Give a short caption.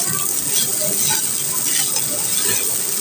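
Wooden spatula stirring sabudana khichdi in a kadhai over a low flame: light scraping against the pan with scattered soft ticks over a faint, steady sizzle from the ghee.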